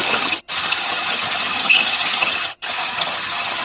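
Corn-flour aloo puris deep-frying in hot refined oil: a steady sizzle with fine crackles and one sharper pop about two seconds in. The sound cuts out briefly twice.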